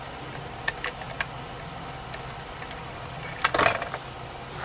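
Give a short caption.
Scattered clicks and light knocks of a wall fan's plastic back cover, blade and wire guard being handled and fitted back on.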